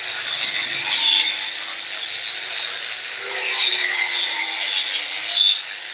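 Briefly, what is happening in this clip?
Handheld grinder running against a car's steel suspension coil spring, scouring off the old paint and rust. The motor pitch dips and recovers as it loads against the coils, under a harsh scraping.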